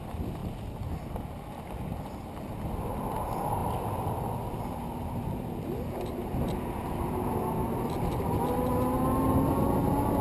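A bike rolling along a gravel trail, its tyres crunching over the surface with wind rumbling on the microphone. From about three and a half seconds in, a whine with several pitches rises slowly and grows louder as the bike picks up speed.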